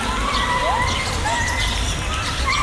Vilnius, Lithuania, Bernardinai garden, kids
Evening at Bernardinai garden, near kids place
Vilniaus miesto savivaldybė, Vilniaus apskritis, Lietuva, 28 May 2021